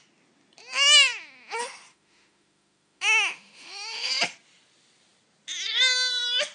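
Baby fussing while lying on her tummy: about four short, high-pitched whiny cries, each rising then falling in pitch, with short quiet gaps between them. She is frustrated, or "mad", at being stuck face down.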